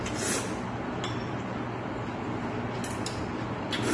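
Close-up eating sounds of mulhoe noodles in cold raw-fish soup being slurped and chewed, with a few light clinks of chopsticks against a porcelain bowl. The loudest slurp comes near the end.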